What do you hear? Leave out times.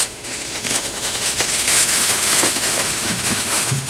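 Dry fallen leaves crunching and rustling underfoot: an irregular run of crisp crackles as feet move through a thick layer of leaves.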